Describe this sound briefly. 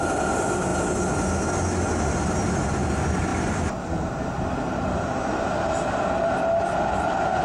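Articulated electric street tram running along street track and pulling away.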